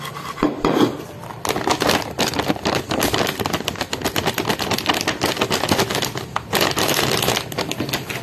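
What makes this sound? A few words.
chip bag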